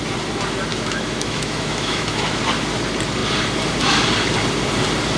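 Steady rushing noise of a burning building and fire hose streams spraying into it, with scattered faint crackles and a low steady drone from a running engine.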